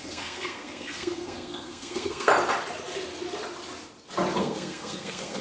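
Dishes and utensils clattering at a kitchen sink, with water running, and one sharp clatter about two seconds in.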